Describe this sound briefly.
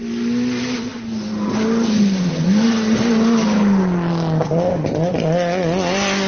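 Mitsubishi Lancer Evolution's turbocharged four-cylinder engine at racing revs as the car takes a hairpin.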